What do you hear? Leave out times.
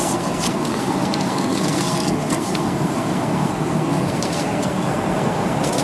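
Inside the cabin of a 2018 BMW 118i while driving: steady hum of its 1.5-litre three-cylinder turbo petrol engine and tyre rumble, with a few brief faint ticks.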